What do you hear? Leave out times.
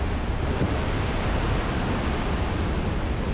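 Horseshoe Falls at Niagara heard from close below: the steady, deep rush of a huge volume of water plunging into the river, loud and unbroken.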